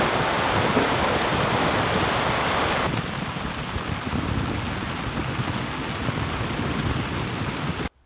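Heavy storm rain falling on a tent's fly, heard from inside the tent: a loud, dense rush that eases slightly about two and a half seconds in and stops abruptly near the end.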